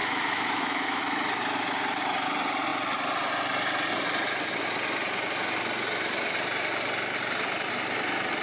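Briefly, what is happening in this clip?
VARI F-580BIS Hurricane MaX walk-behind flail mulcher running steadily under load, its engine and flail rotor cutting through tall, dense grass.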